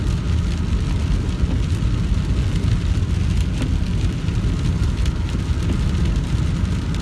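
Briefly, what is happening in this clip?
Steady low road rumble and wet-tyre hiss inside a moving car, with rain spattering on the windshield.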